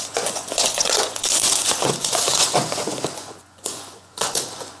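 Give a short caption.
Plastic shrink-wrap being torn and peeled off sealed cardboard trading-card boxes, crinkling and crackling in irregular bursts with a few short pauses.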